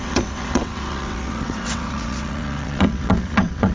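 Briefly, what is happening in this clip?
Claw hammer driving nails into a wooden fence: short bursts of sharp strikes.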